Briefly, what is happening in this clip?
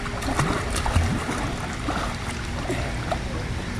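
Pool water splashing and lapping as children swim and kick, a steady watery wash with small scattered splashes.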